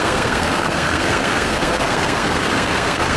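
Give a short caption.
Heavy typhoon rain pouring onto a flooded street.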